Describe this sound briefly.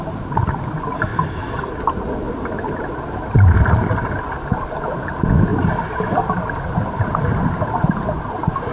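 Muffled underwater sound of a camera in its housing.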